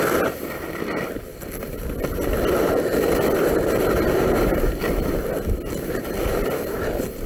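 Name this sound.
skis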